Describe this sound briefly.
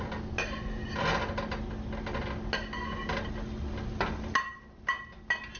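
Cooked steak cubes being dropped and pushed into a nonstick pan with a utensil: soft thuds and scraping, with several sharp knocks and short ringing clinks of the utensil against the pan.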